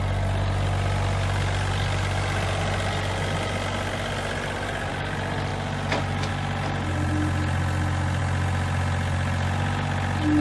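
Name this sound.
excavator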